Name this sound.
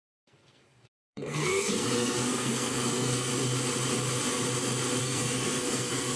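blender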